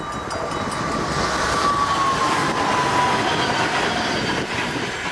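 NS ICMm electric intercity train passing at speed over the level crossing: a loud rush of wheels on rail that builds, holds and eases off, with a whine that drops in pitch as it goes by. The crossing's warning bells ring at the start and are soon drowned out.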